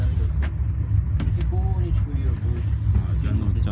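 Fishing boat's engine running with a steady low rumble while under way, with a few light clicks early on.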